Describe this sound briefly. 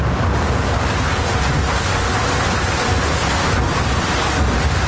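Loose quarried rock tumbling and sliding: a steady, gritty rumbling noise with a strong low rumble underneath.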